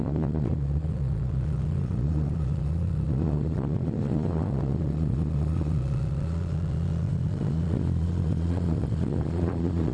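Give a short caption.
Yamaha TDM 850's parallel-twin engine running steadily at low town speed, heard close up from the bike, a steady low engine note.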